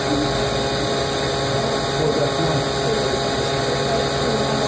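Steady hum from a MakerBot Replicator 2 3D printer idling while its extruder heats up to release the loaded filament.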